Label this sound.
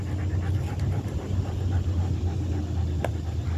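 dog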